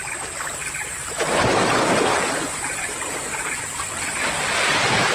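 Asian elephant swimming through a river, water splashing and sloshing around it. The rushing swells up twice, about one and a half seconds in and again around four and a half seconds in.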